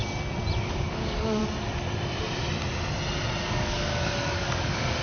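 Electric motor and propeller of an Airfield 57-inch T-28 Trojan RC model plane, heard as a faint buzzing whine on the landing approach, its pitch slowly falling as the throttle is eased back.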